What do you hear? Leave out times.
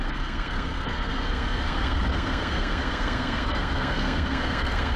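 Sodi SR4 go-kart engines running on track, a loud continuous drone heavy in the low end that eases slightly a couple of times.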